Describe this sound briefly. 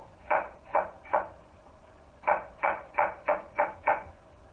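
Knife chopping peeled apple on a wooden cutting board.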